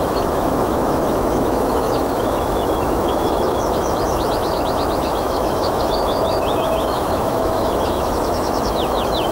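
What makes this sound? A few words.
songbird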